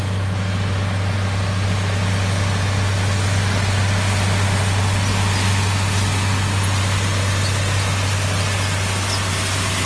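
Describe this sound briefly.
Case IH 7110 Magnum tractor's 8.3-litre six-cylinder diesel running steadily under load while pulling a 12-row Cyclo Air planter, a low drone that grows louder as the tractor approaches.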